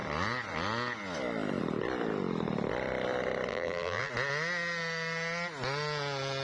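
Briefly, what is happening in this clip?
Maestro mini two-stroke chainsaw cutting through a log.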